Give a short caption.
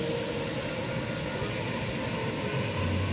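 Military helicopter turbine engines running on the ground before take-off: a steady jet-like whine and rush that grows gradually louder.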